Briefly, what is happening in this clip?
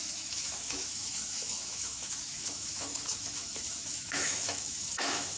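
Thick moong dal halwa frying in a nonstick pan with a steady high sizzle. A wooden spatula scrapes and presses it against the pan in half a dozen sharp strokes, spaced irregularly.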